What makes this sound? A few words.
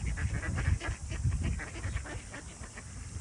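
duck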